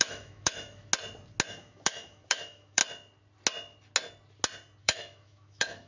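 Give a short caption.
An engine runs loudly.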